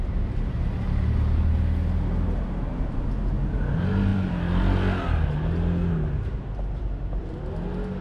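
Road traffic: a low steady rumble, with a vehicle passing about four and a half seconds in, its engine and tyre noise rising and then fading.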